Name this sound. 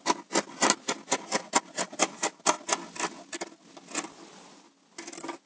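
scissors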